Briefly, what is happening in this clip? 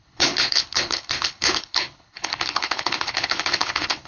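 Plastic wrapping of a Kinder Joy egg being handled and stripped off.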